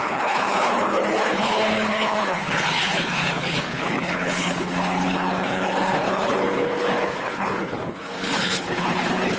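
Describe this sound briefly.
Several sedan race cars' engines running hard.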